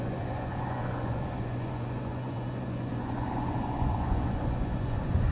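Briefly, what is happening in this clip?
Britten-Norman BN-2 Islander's twin propeller engines droning steadily as the aircraft climbs away after takeoff.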